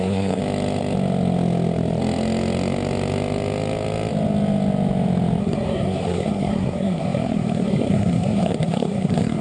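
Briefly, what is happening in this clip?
Briggs & Stratton Animal single-cylinder four-stroke kart engine running on methanol, heard from the kart itself.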